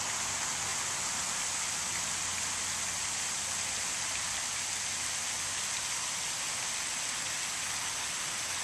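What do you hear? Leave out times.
Pond fountain spraying, its water falling back onto the pond in a steady splashing hiss.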